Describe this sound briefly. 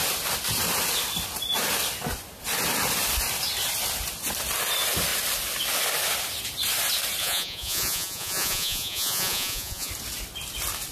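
Irregular rustling and scuffing noises: a string of short, uneven noisy strokes with no steady rhythm.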